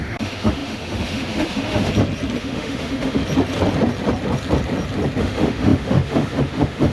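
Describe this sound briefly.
Jaw crusher running and crushing stone, pulsing in a fast, even rhythm over a steady mechanical hum.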